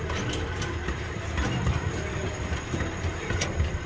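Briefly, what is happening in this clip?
Miniature train running along its track, heard from aboard: a steady low rumble of the cars with sharp, irregular clicks from the wheels passing over rail joints.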